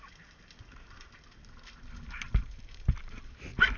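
Underwater sound picked up by a diver's camera: fine crackling clicks throughout, with several low thumps from about halfway in.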